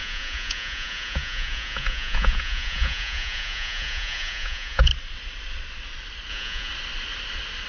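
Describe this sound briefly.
Ice axes striking into waterfall ice.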